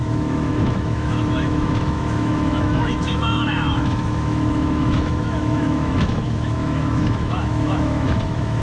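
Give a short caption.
Rinker Fiesta Vee cabin cruiser's engine running steadily underway, a loud, even drone with a few fixed tones over a rush of wind and water noise.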